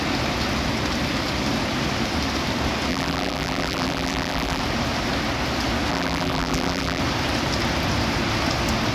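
Steady rain falling: an even, unbroken hiss, with a few faint, sharper drip ticks here and there.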